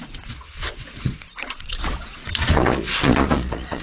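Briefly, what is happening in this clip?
A hooked smallmouth bass splashing and thrashing at the surface beside a small boat, mixed with bumps and knocks on the boat.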